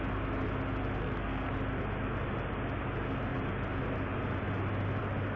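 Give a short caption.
Steady loud rumble of a ship under way at sea: a low engine drone with rushing wind and water noise over it, unchanging throughout.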